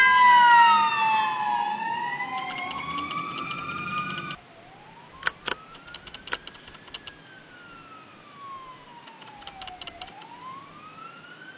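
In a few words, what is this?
siren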